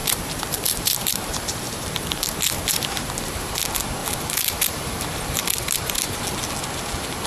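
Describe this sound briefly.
Golden (Syrian) hamster gnawing and crunching a small hard round biscuit: crisp, sharp clicking bites in short clusters with brief pauses between them.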